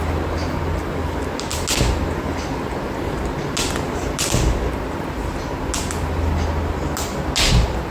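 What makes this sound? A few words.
cat playing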